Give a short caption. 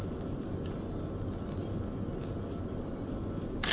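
Steady low hum inside a stopped passenger train carriage.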